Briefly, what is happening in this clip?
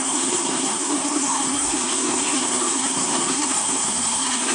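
Bathroom sink faucet running steadily with an even hiss.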